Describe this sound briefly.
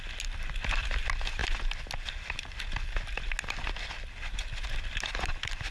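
Mountain bike ridden fast down a dirt forest trail: tyres crunching over dirt and roots while the bike rattles and clatters with many sharp clicks and knocks, over a steady low rumble of wind on the microphone.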